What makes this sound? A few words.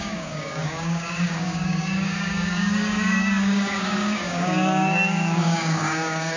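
RC car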